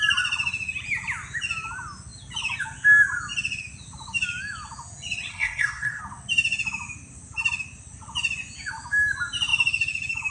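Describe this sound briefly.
Birds singing.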